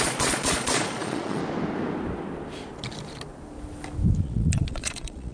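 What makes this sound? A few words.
shotgun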